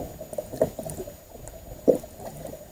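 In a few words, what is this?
angler reeling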